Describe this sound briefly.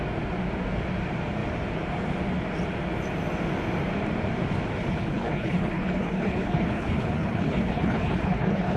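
Automatic tunnel car wash machinery running: a steady rumble and spray hiss from the spinning wash brushes and water jets, growing gradually louder as the car moves closer, heard from inside the car.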